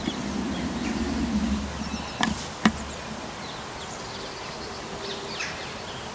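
Low rumble of the handheld camera being moved for about three seconds, ending in two sharp snaps about half a second apart, the second the loudest. Faint bird chirps sound behind.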